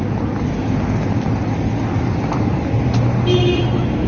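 Street traffic noise: a steady low rumble from cars on the road, with a brief high tone near the end.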